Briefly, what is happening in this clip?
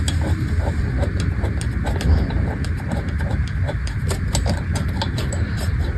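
Light metallic clicks and scrapes of bolts being hand-threaded into the driveshaft-to-differential flange.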